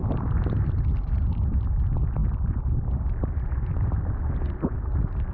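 Outboard-powered boat under way: a steady low rumble, with scattered light clicks of plastic lures and a tackle box being handled.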